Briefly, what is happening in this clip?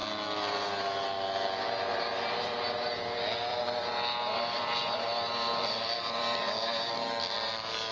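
Several propeller aircraft engines droning together, their pitch sliding up and down as the planes manoeuvre and pass.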